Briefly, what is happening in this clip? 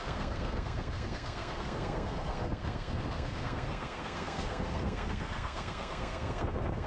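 A train running along the rails, a steady noise that goes on without a break.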